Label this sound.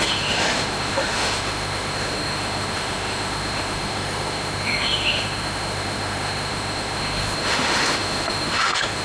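knocking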